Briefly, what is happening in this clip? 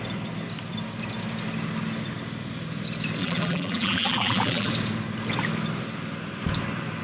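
Water splashing as a hooked yellow bass is fought on rod and line and lifted from the lake, over a low steady hum.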